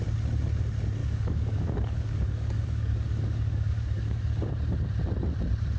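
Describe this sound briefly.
Motorcycle engine running under way, with wind buffeting the microphone.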